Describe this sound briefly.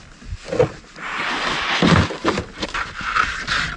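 Irregular knocks and rustling, crunching noise.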